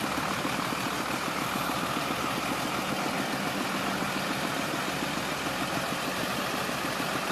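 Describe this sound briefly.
Heavy diesel engines running steadily: a CAT 320D excavator and the Hino truck it is loaded onto. The excavator shifts its weight on the trailer, letting the truck's lifted front wheels settle back onto the road.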